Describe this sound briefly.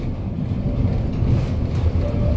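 Historic electric tram running along city street track: a steady low rumble from the wheels and running gear, with frequent clicks and knocks of the wheels on the rails.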